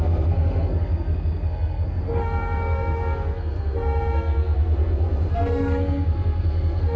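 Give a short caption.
A model train rolls along the track with light clicks.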